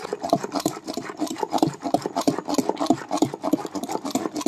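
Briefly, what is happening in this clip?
Metal hand whisk spun fast in a stainless steel pot of curd and water, churning it into lassi: a rapid, even clatter and scrape of the whisk against the pot with liquid sloshing.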